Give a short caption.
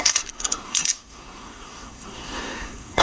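Pistol fired at steel plate targets.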